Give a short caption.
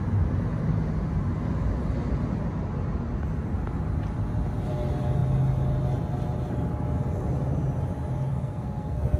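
Corded electric hair clippers running with a steady hum as they are pushed through a dog's long, shaggy coat.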